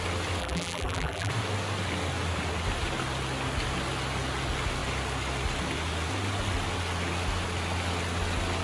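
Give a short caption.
Waterfall and creek water rushing steadily down rock cascades.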